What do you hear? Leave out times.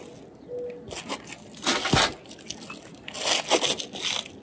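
Aluminium solar mounting rail (IronRidge XR100) being picked up and moved over asphalt shingles: scattered knocks and scrapes.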